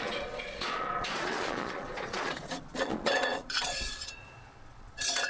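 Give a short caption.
Irregular metallic clinks and clanks, several short knocks with brief ringing, over a rustling noise.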